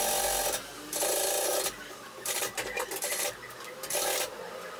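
Sewing machine stitching suede knit fabric in short runs: three runs of about a second each, stopping and starting between them.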